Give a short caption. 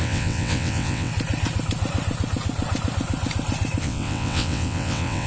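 Small engine running steadily with an even, rapid beat.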